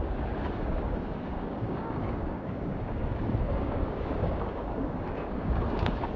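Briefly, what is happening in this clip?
Wind buffeting the microphone over surf washing against the granite jetty rocks, a steady rumbling noise with no distinct events.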